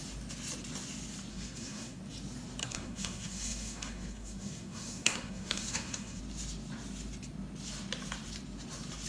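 A sheet of card being folded and creased by hand on a table: faint paper rustling and rubbing with scattered small clicks, the sharpest tap about five seconds in.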